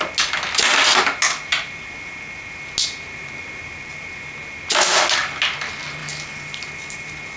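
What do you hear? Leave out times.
JAC MP5 SD5 airsoft gun firing on remote compressed air at 60 psi. It fires single shots and short strings.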